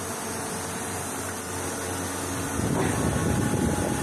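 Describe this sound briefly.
Heavy workshop machine running with a steady hum and a faint held tone.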